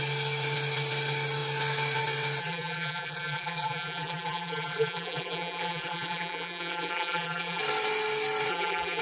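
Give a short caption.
Four-axis CNC wood lathe cutting a spinning wooden spindle: a steady high-pitched motor whine at several pitches over the continuous hiss of wood being cut.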